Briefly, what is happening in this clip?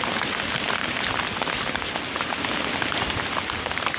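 Irregular crackling and snapping of twigs and leaf litter as a hiker walks through dense forest undergrowth, brushing past branches.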